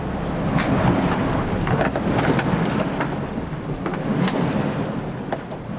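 Water rushing and rumbling against the hull inside the cabin of a Clipper 70 ocean racing yacht heeled under sail, with frequent sharp knocks and clatters from the boat and loose gear.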